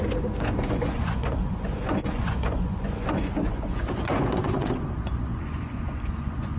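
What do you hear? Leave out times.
Knocks and clatters of a stunt scooter and a plastic construction barrier being handled as the scooter is lifted over and the rider climbs across.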